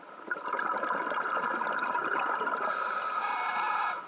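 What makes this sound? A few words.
scuba bubbles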